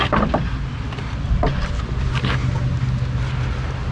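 Vehicle engine running, a steady low drone, with a few sharp knocks or rattles about a half, one and a half and two and a half seconds in.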